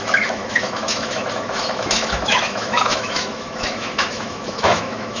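Metal clinking and knocking from a gym weight machine as its weight stack moves during leg curl reps, with one louder knock about four and a half seconds in.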